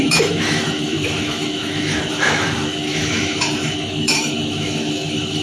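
Metal wire whisk stirring dry flour, cocoa powder and sugar in a ceramic bowl, the wires clinking against the bowl now and then.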